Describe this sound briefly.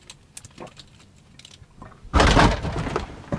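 Handling noises: scattered light clicks and knocks.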